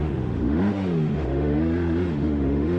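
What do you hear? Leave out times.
Honda CRF150R's four-stroke single-cylinder engine under hard riding: the engine note climbs and drops over and over as the rider accelerates and shifts gears.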